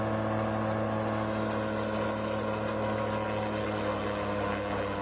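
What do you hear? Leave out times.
Massey Ferguson tractor running a PTO-driven forage chopper that is chopping napier grass and blowing it into a trailer: a loud, steady machine hum.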